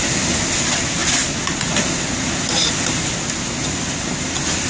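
A metal spoon scooping thick rose-petal jam from a pot and filling a glass jar: a few light clicks and scrapes against the pot and the jar's rim.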